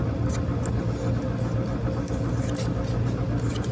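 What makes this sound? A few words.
sticker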